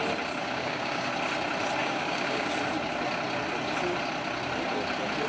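Fire-engine turntable ladder truck's engine running steadily at idle.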